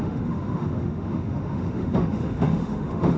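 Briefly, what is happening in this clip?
A train running past with wheels clicking over the rail joints and a faint high wheel squeal over a steady rumble.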